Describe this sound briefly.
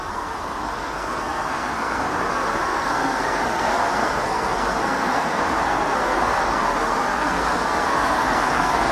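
Steady, distant rushing roar of vehicle noise that grows gradually louder.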